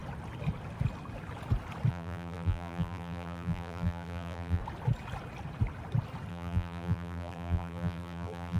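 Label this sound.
water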